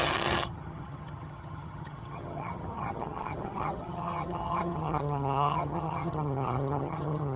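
A short hiss, then a cat's long, wavering yowl that slowly falls in pitch, over a steady low hum.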